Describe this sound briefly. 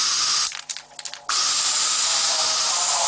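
Aerosol spray-paint hiss.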